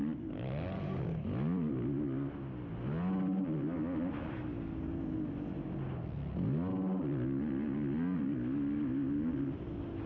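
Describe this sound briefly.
Yamaha YFZ450R quad's single-cylinder four-stroke engine under racing throttle, revving up and falling back repeatedly as the throttle is worked and the gears are changed, with several sharp drops and re-climbs in pitch.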